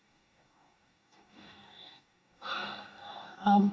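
A woman crying: sniffs and shaky breaths as she wipes her nose with a tissue, then a short, louder sob near the end.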